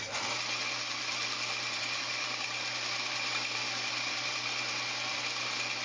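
Metal lathe switched on: the motor and spindle start abruptly and run steadily with a low hum and a high whine, spinning a chuck that holds a brake disc. The low motor hum drops out near the end.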